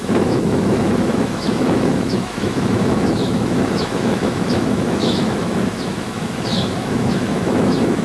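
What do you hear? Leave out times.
Freightliner Class 66 diesel-electric locomotive.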